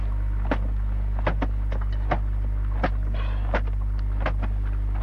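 Round flatbread dough being slapped and pressed by hand on a wooden board: about eight short sharp slaps, roughly one every three-quarters of a second, over a steady low hum.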